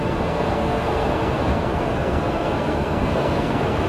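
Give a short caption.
Car driving uphill on a paved mountain road: steady engine drone over tyre and road rumble, with a few faint clicks.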